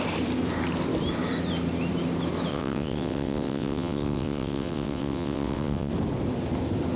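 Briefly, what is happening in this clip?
Outdoor wind noise on the microphone, with a steady low hum underneath and a few faint high chirps.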